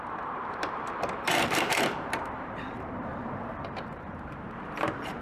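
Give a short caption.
Impact gun hammering in short bursts of rapid clacks.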